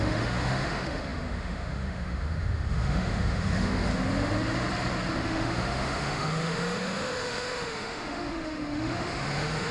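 Off-road 4x4's engine revving up and down several times under load as it works through a mud hole.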